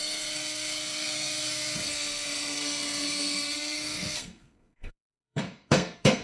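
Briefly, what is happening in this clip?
Cordless drill boring a pilot hole through a plywood sheet.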